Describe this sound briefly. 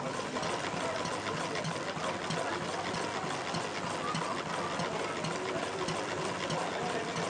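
Model horizontal stationary engine with twin red flywheels running steadily, with a quick, even, rhythmic clatter.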